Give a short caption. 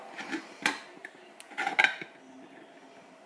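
A steel kitchen knife scraping and knocking inside a tin can of beans.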